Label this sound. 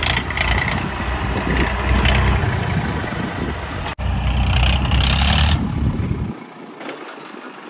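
tractor engine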